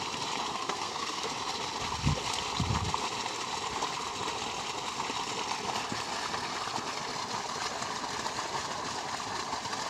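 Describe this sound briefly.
Irrigation water gushing steadily from a pump's outlet pipe and splashing into a pool on the ground.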